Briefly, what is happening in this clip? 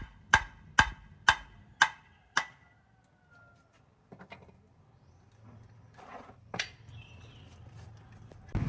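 Pliers and steel parts clinking and scraping in a truck's rear wheel hub as a splined gear shaft is pulled out, over a steady low hum.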